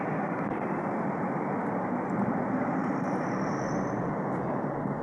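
Steady rushing background noise, with a single sharp knock about half a second in.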